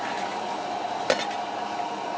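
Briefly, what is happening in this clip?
Kitchen machinery giving a steady whine, with occasional sharp metallic clinks of utensils.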